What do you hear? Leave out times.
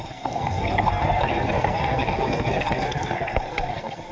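Scuba diver breathing through a regulator underwater: long stretches of gurgling exhaled bubbles.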